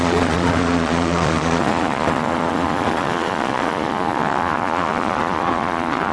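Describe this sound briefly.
Steady street traffic noise from passing cars.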